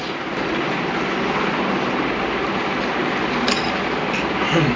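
Steady rushing background noise, with a few light clinks of a fork against a steel bowl of noodles in the second half.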